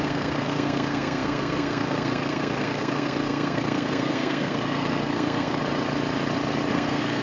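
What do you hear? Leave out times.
Motor-driven sugarcane juice crusher running steadily, its engine turning the rollers with a constant, unchanging note.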